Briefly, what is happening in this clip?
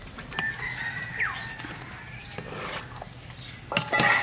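A metal ladle clinking and scraping against an aluminium pot as it scoops thick moringa-leaf hotchpotch. There are scattered light clinks.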